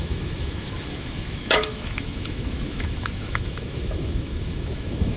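Hail and rain falling in a hailstorm: a steady low noise of pelting, with a scattering of sharp clicks from single hailstones striking, the loudest a little over one and a half seconds in.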